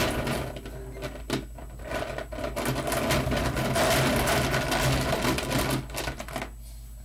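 Many small plastic toy animal figures clattering and rattling against each other and the plastic bin as hands dig through them. The dense clatter stops about six and a half seconds in.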